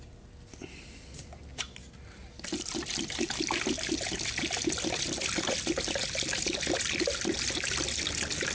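White vinegar pouring from a plastic jug into a plastic tub, splashing onto a rusty axe head, starting about two and a half seconds in after a few faint clicks. The tub is being filled as a vinegar soak to cover the axe head and lift the rust.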